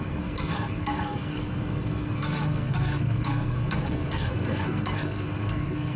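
A metal spatula scraping and knocking against a wok in irregular strokes as milkfish in a thick red spice paste is stirred and turned, over a steady frying sizzle.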